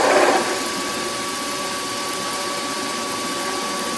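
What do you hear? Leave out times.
Milling machine spindle running a 6.5 mm twist drill down into a metal plate, drilling the undersized hole ahead of a 5/16 in reamer.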